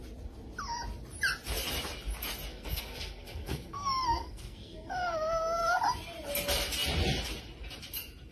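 A puppy whining in several short, high cries, the longest lasting about a second near the middle, with scattered clicks and knocks of the wire crate as it climbs the bars.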